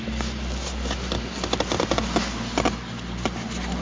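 Hands handling a leather gear gaiter on a car's gear lever: soft rustling with a scatter of small clicks and ticks, over a steady low hum.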